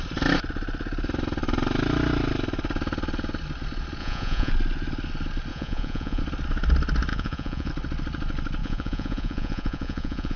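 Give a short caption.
Sport ATV engine running steadily while the quad rides a rocky dirt trail, heard close up from the rider's own machine.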